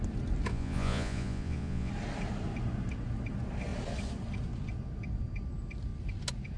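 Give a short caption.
Car cabin road and engine rumble while driving.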